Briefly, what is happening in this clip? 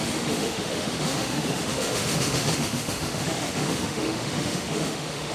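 An electric freight locomotive and a long line of container wagons pass at speed: a steady rumble of wheels on rail with repeated clickety-clack over the rail joints.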